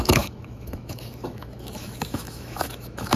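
Scissors cutting the packing tape on a cardboard box and the flaps being pulled open: a sharp snap about half a second in, then scattered crackles and taps of cardboard.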